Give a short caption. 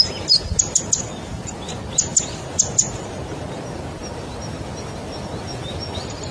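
Golden-headed cisticola (cici padi merah) singing: quick series of sharp, high 'tik' notes in irregular bursts.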